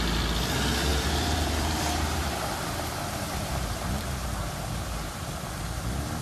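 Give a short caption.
A pickup truck drives past on a wet road, its engine running and its tyres hissing through standing water.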